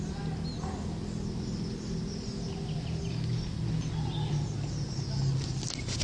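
Outdoor background noise with a steady low hum, and a few sharp clicks near the end.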